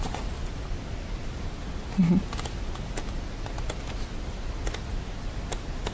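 Pages of a paperback colouring book being leafed through by hand: faint, scattered paper clicks and flicks.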